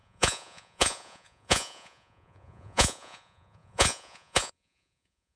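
Six gunshots, each with a metallic ring, typical of pistol rounds hitting steel targets. They are unevenly spaced, about half a second to a second apart, and the sound cuts off suddenly near the end.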